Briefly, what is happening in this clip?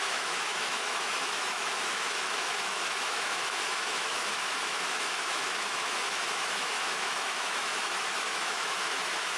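Shallow river rushing over a rocky riffle: a steady, even hiss of running water.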